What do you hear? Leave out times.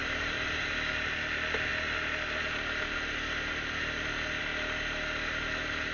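Engine of an off-road vehicle running at a steady, even speed, with a constant rush of road and wind noise over it.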